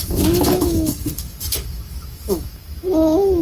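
A person humming short, coo-like "mm" sounds with a rise and fall in pitch, twice: about half a second in and near the end. Soft clicks and handling rustles fall between them.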